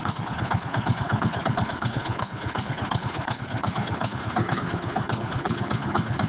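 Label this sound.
boat engine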